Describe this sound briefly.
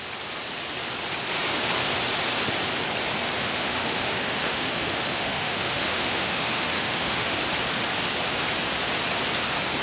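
Heavy rain shower pouring down onto canal water, a dense, even hiss of countless drops.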